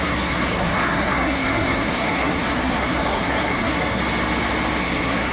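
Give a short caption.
Fire truck's engine and pump running steadily, a drone of several held tones.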